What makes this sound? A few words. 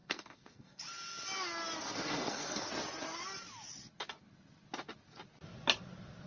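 angle grinder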